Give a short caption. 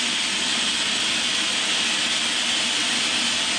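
Potassium nitrate and sugar rocket candy pellets being lit and burning with a loud, steady hiss.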